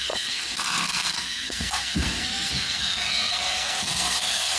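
Small battery-powered toy train running along its plastic track, a steady faint mechanical hum with a few light clicks and knocks, the loudest about half a second in.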